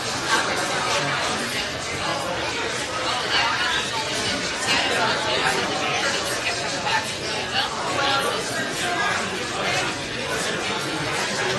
cafe ambience
Recorded with zoom h6 in a cafe